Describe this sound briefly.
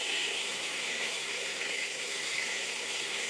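Radio-controlled model Tiger tank running over grass while towing a toy gun: a steady whining mechanical sound that fades as the tank moves away and grows louder again as it drives back near.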